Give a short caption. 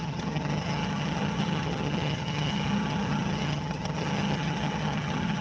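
Micro sprint race car engines idling steadily in a lineup on a dirt track, a constant loud rumble with a thin steady whine.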